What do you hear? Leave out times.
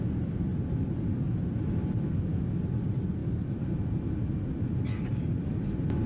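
Steady low rumble inside the cabin of a Boeing 787-10 in flight, its Rolls-Royce Trent 1000 engines and the airflow heard from a window seat, with a faint steady hum and a few light clicks.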